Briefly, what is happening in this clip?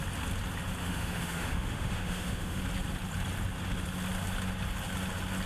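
Kubota DC108X combine harvester's diesel engine running steadily with a constant low hum, over a dense mechanical noise.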